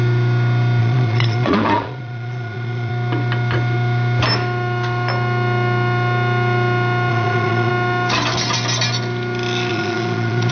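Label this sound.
hydraulic press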